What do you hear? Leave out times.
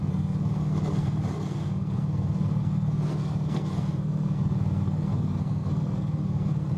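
Purestock dirt-track race car's engine heard from inside the cockpit, running hard at speed with road noise.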